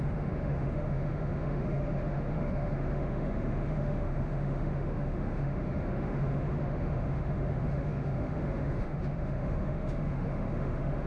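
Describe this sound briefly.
Steady cabin noise inside a Boeing 737-800 at high altitude, beginning its descent: the even rush of airflow and drone of its CFM56-7B turbofan engines, with a constant low hum underneath.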